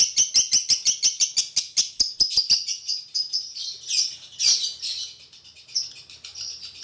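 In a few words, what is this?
lovebird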